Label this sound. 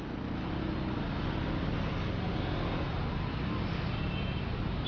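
traffic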